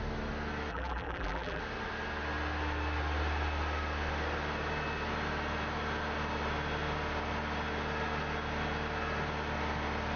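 2009 Honda Civic's four-cylinder engine idling steadily just after a cold start, heard from the open engine bay.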